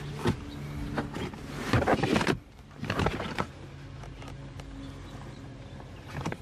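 Rubber floor mat being handled and pressed down into a minivan footwell: a series of knocks and scuffs, the busiest about two and three seconds in, over a steady low hum.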